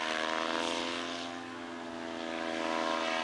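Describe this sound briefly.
Paramotor engine and propeller running at high power through the take-off run and climb-out.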